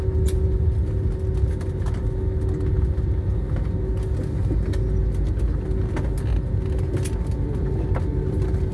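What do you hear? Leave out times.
Airliner cabin noise.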